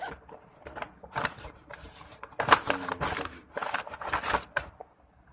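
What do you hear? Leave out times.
Gift packaging being handled.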